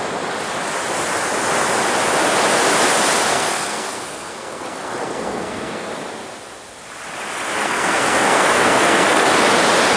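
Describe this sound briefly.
Sea waves breaking on a beach.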